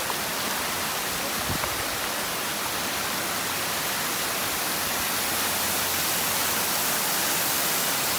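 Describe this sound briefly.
Upper Rhône, a fast glacier-fed mountain river, rushing over its stony bed: a steady, even wash of water noise.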